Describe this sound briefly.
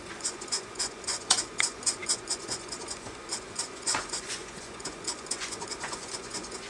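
Utility knife blade scraping and cutting screentone on a manga page: runs of quick, light scratching strokes with short pauses between them.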